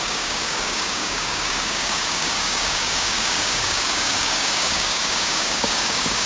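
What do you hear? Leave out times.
Steady rush of water from a small waterfall and a shallow stream running over rocks.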